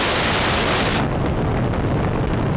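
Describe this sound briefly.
Loud wind rushing over the microphone of a camera flying under an open parachute canopy.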